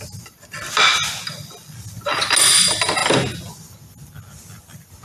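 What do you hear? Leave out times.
Spokeshave taking cutting strokes along the corner of a piece of oak.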